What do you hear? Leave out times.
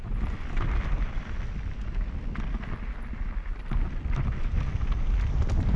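Mountain bike riding fast down a dirt trail: knobby tyres rolling over dirt and stones, with knocks and rattles from the bike over bumps, and wind rushing over the microphone.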